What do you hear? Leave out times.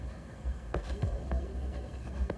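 Stylus writing on a tablet screen: a string of sharp, irregular taps and clicks.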